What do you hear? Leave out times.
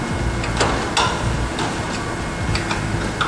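A few light, scattered metallic clicks.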